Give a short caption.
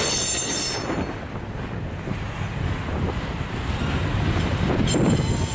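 Double-stack container cars of a freight train rolling past with a steady rumble of steel wheels on rail.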